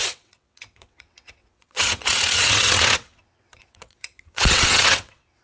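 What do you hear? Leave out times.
Handheld cordless power tool, ratchet-type, running in three short bursts.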